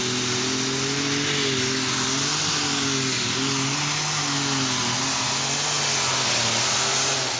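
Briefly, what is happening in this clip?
Light modified pulling tractor's engine held at full throttle during a pull. The deep engine note wavers slightly under load.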